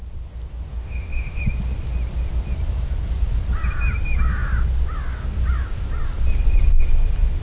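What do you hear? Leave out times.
Night nature sound bed fading in and out.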